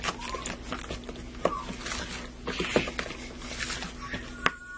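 Silicone spatula stirring and scraping thick mayonnaise dressing around a plastic mixing bowl: irregular soft scrapes and taps, with one sharp click near the end.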